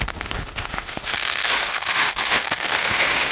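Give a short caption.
Hook-and-loop (Velcro) fastener being pulled apart by hand again and again.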